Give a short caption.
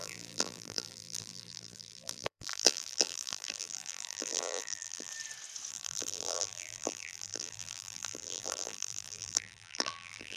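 Sliced onions frying in oil in a black wok over a wood-fired clay stove, with a steady sizzle.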